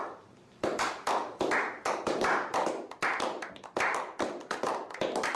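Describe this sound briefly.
A small group of men clapping their hands.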